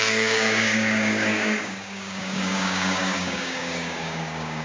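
A motor engine running loudly, its pitch shifting about two seconds in.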